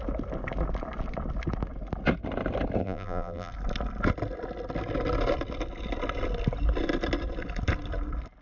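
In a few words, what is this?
underwater noise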